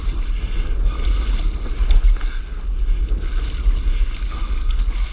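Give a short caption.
Sea water sloshing and splashing around a stand-up paddleboard moving through choppy surf, with repeated sharp splashes and a constant low wind rumble on the microphone.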